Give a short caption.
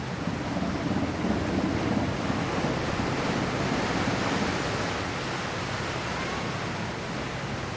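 Car ferry's diesel engines humming steadily as it comes alongside the berth, with its propellers churning the water.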